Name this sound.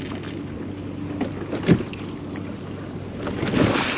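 fishing reel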